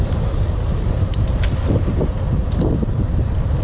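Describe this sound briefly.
Wind buffeting a helmet-mounted camera's microphone while cycling, a steady low rumble.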